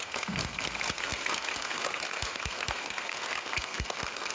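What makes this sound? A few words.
audience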